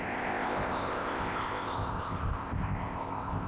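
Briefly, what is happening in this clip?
Road traffic passing close on a dual carriageway.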